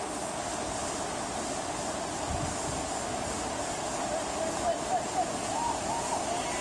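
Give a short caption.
Whitewater of a river waterfall rushing steadily.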